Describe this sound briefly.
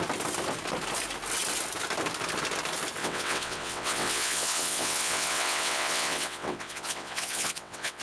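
Bird seed pouring from a plastic bag into a plastic feeder hopper: a continuous rattling hiss of small seeds, with the bag crinkling, swelling louder a couple of times.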